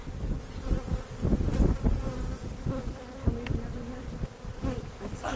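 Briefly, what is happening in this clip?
Honeybees buzzing in and around an opened hive, a steady hum, with a few short knocks and scrapes from a hive tool working the frames.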